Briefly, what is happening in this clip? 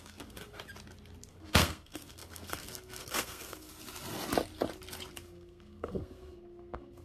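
Packing tape being cut with a blade and peeled off a cardboard box: irregular crinkling, tearing and scraping with sharp snaps and clicks.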